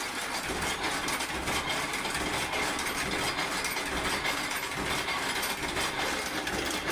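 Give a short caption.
Automatic chain-making machine running, a fast, steady metallic clatter as its mechanism forms steel wire into chain links.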